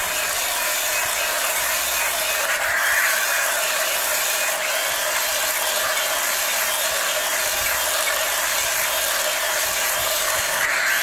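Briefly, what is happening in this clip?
A toy RC tank's small electric drive motors and plastic gearboxes whirring and rattling steadily as it drives on a tile floor.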